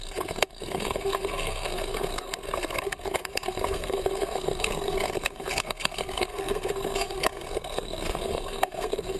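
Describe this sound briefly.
Mountain bike riding down a rocky dirt trail, heard from a helmet-mounted GoPro: a steady hum and rumble of tyres rolling over hard-packed dirt and gravel, with constant rattling clicks and knocks from bumps.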